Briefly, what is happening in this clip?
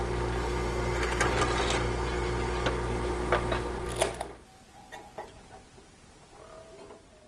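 Power tools working a small sheet-steel part.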